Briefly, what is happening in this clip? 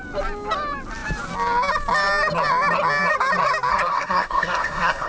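A flock of Canada geese honking in flight overhead.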